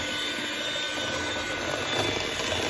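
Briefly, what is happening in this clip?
Electric hand mixer running steadily, its beaters creaming butter and sugar in a plastic bowl: a continuous whir with a thin high whine in it.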